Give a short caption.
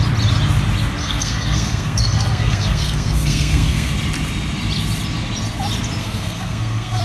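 Outdoor ambience.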